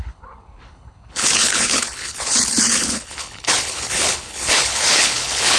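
Dry crinkling and rustling that starts abruptly about a second in and goes on in repeated strokes, after a few faint clicks.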